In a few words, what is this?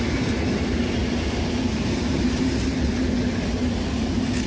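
train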